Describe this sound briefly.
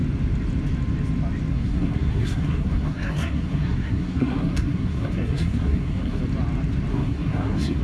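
Steady low rumble inside the cabin of an Airbus A380-800 taxiing after landing, with passengers' voices faintly in the background.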